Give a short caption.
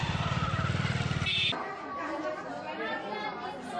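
A vehicle engine running close by.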